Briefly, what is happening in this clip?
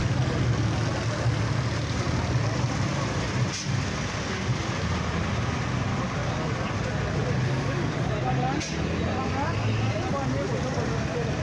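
Street traffic noise: motorcycle and auto-rickshaw engines running steadily, with a few short horn toots and the voices of a walking crowd.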